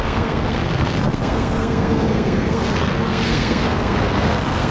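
Kawasaki Ninja ZX-10R's inline-four engine running steadily at highway cruising speed, heard under heavy wind rush on the microphone.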